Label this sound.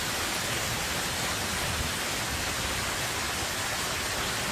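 rain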